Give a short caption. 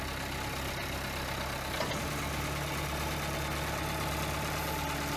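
The four-cylinder turbo diesel of a 1986 John Deere 410C backhoe running steadily near idle. Its note shifts up and down a few times.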